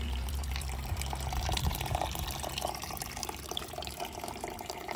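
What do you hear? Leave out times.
Tap water running from a faucet into a stainless-steel sink basin full of soapy water.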